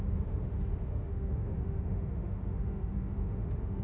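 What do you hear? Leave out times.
Steady low rumble of road and engine noise from a car driving at highway speed, heard from inside the cabin.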